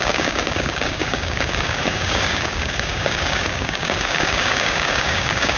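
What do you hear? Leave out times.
Rain falling on the fabric roof of a pop-up hunting ground blind, heard from inside: a steady hiss with many separate drop ticks scattered through it.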